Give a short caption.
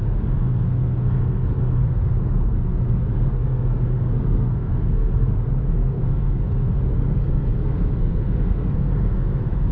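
Opel Astra J GTC's 1.6-litre turbocharged four-cylinder engine cruising steadily at about 140 km/h, heard from inside the cabin as a steady low drone mixed with tyre and wind noise.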